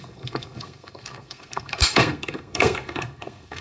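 Clicks and knocks of a manual die-cutting machine and its plastic cutting plates as a die-cut sandwich is run through, with two louder knocks about two and three seconds in.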